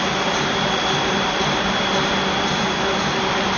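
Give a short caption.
A food extruder line for dog chews running.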